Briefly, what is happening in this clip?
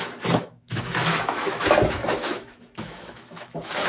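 Thin plastic bag rustling and crinkling as it is handled and unwrapped, in irregular stretches broken by a few brief, complete dropouts.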